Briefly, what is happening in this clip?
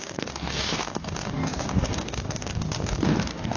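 Fireworks going off: a dense, continuous crackle with frequent sharp bangs at irregular intervals.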